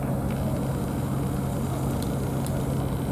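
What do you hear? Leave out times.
Engine idling, a steady low hum, with a few faint ticks over it.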